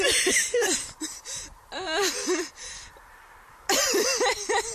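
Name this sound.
human voice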